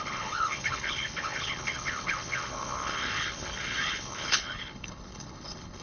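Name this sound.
air rifle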